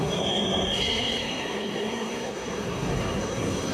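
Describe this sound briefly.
Steady hum and hiss of running dairy processing machinery in a cheese plant.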